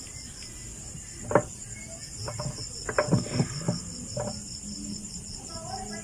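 Crickets chirping steadily in an even pulsing rhythm, with a few light metallic clinks from the gears and parts of an opened manual transmission being handled.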